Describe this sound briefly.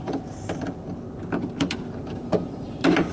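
A cutter clicking and snapping irregularly as it trims material from a plastic car door-lock housing to make room for a new actuator wire, over a steady background hum.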